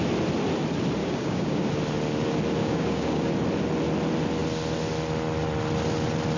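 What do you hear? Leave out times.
Trail motorcycle engine running on the road, its pitch rising and falling repeatedly with the throttle, over a steady rush of wind and road noise.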